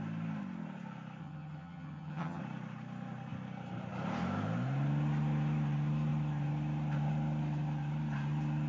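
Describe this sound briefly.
Small engine of a motorised palm-fruit carrier (mini tractor with a tipping hopper) running steadily.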